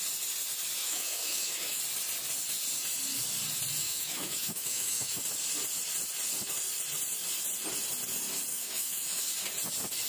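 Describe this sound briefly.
Gas welding torch flame hissing steadily while welding aluminium, with faint scattered crackles.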